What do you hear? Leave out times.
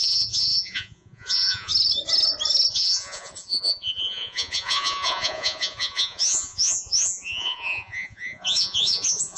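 White-rumped shama (murai batu) singing continuously in full voice: a fast, varied string of loud whistled phrases, rapid repeated notes and trills.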